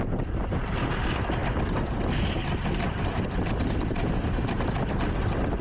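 Strong wind buffeting the microphone on an open fishing boat: a loud, steady rumble.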